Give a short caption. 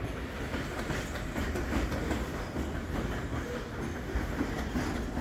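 Freight train of covered hopper cars rolling steadily past below, a continuous rumble with the clickety-clack of wheels on the rails.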